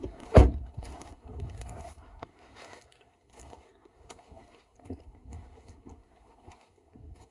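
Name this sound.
footsteps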